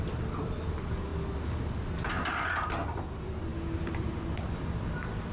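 Gym background: a steady low hum with scattered sharp knocks, and one loud clatter lasting just under a second about two seconds in.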